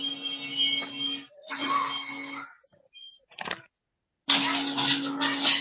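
Background room noise with a steady hum, carried over an open microphone on a video call. It cuts in and out in stretches of a second or two, as if gated, with a short click near the middle.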